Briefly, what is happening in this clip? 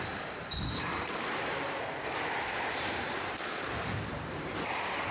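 Squash ball knocked back and forth in a rally.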